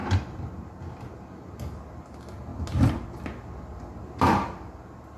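Handling noises as a power cable and plug are picked up and moved: a few knocks and clicks, the loudest a sharp knock about four and a half seconds in.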